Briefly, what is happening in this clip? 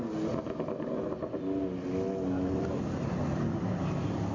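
Supercar engines revving hard as the cars accelerate away one after another on a wet road.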